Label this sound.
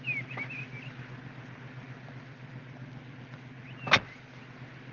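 car engine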